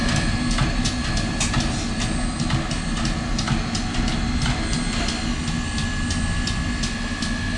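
Steam locomotive pulling a passenger train slowly along the track: a steady low rumble and hiss, with sharp clanks two or three times a second.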